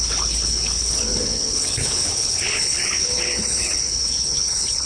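A steady high-pitched insect drone, with a single sharp knock about two seconds in and a few faint chirping calls around the middle.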